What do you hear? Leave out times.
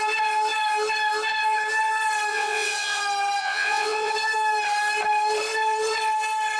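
Small handheld router running at a steady high-pitched whine as it cuts a trench into a foam shield blank, the pitch wavering slightly as it is pushed through the foam.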